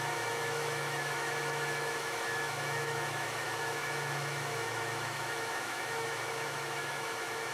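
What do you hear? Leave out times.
Cooling fans of an Apple Xserve 2008 server and Xserve RAID running: a steady whir with a low hum that throbs slowly, gradually getting quieter.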